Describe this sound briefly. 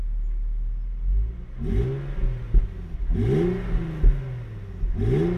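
Infiniti G35's V6 on its stock exhaust, heard at the tailpipe.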